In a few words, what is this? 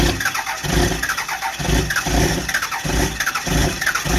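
truck engine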